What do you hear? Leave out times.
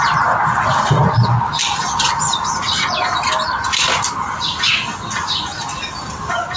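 Pruning shears snipping grapevine canes: a few sharp, separate clicks.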